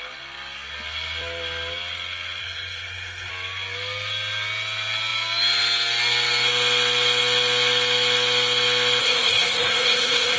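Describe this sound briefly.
Reciprocating needle cutter running, its small brushless outrunner motor turning a crank that drives the needle back and forth.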